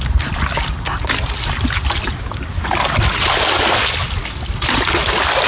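Water sloshing and splashing as a plastic bucket is dipped and dragged through shallow muddy water. It comes in two swells, one around the middle and one near the end.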